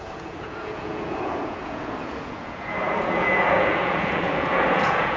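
Airplane passing overhead: a steady rushing engine noise that gets louder about two and a half seconds in, with a faint high whine.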